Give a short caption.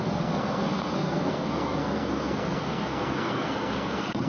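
Road traffic at close range: the engines of trucks, buses, cars and motorcycles running as they pass in slow, heavy traffic.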